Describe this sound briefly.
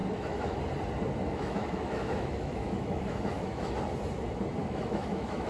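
JR East E657 series electric train pulling out of the station, its motor whine gliding slowly up in pitch as it gathers speed. Wheels clack over the rail joints as the cars roll past close by.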